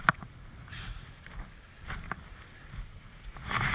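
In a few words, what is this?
skis in snow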